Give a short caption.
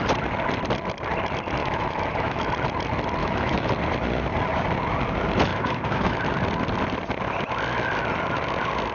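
HPI Blitz RC truck driving, heard from onboard: its brushless electric motor and gears whine, the pitch wavering up and down with the throttle, over a steady noise of tyres on wet pavement.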